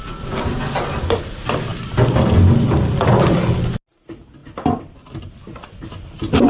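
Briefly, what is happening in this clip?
Greens frying and sizzling in a pan over a wood fire while a spoon stirs them, knocking and scraping against the pan.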